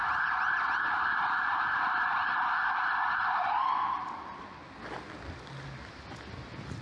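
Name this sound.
ambulance siren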